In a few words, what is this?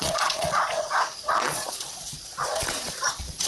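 animal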